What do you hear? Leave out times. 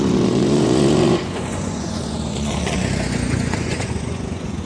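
Small air-cooled single-cylinder four-stroke engines of Honda ATC70 and ATC110 three-wheelers riding around a field. They are revved up and eased off again and again, so the pitch rises and falls, with abrupt drops where the throttle is shut.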